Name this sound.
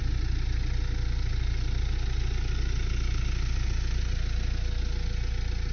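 diesel engine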